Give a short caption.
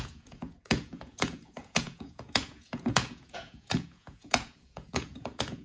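Addi Egg six-needle i-cord knitting machine being hand-cranked, its mechanism clicking and tapping in an uneven series as the needles knit the cord.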